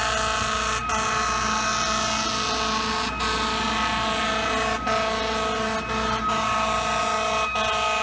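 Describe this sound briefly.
FDNY fire truck air horns blasting almost without let-up, a loud chord with many brief breaks, over the truck's siren.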